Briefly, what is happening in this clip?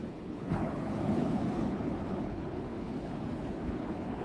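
Wind buffeting the microphone over the wash of the open sea, a steady rushing noise that swells in gusts and eases off.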